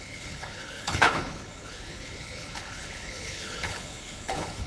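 1/12-scale GT12 electric RC pan cars racing on a carpet track, their motors whining up and down in pitch as they accelerate and brake. Sharp knocks cut through, the loudest about a second in.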